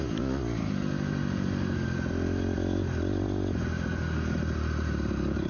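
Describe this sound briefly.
2006 Honda CRF250R single-cylinder four-stroke dirt bike engine running hard while ridden, the revs climbing and dropping.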